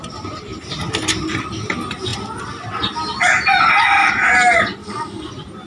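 A rooster crowing once, about a second and a half long, near the middle. Faint clicks from a metal pick working at the plastic cable-end fitting of a car power-window regulator.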